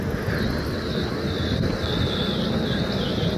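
Steady outdoor street ambience: an even noise with a low rumble and no distinct events.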